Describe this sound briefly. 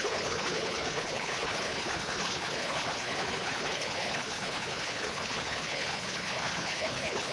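Steady rushing water noise, with no distinct events.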